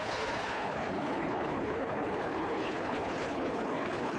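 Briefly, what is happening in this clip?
Several dirt-track race trucks running at racing speed around a dirt oval, their engines blending into one loud, steady noise.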